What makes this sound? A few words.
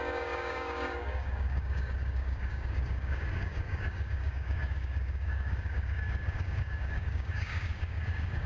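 train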